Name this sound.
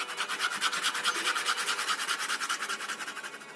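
pen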